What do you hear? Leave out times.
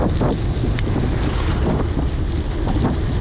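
Steady low wind rumble buffeting the microphone of a camera riding along on a moving bicycle, with a few faint light knocks here and there.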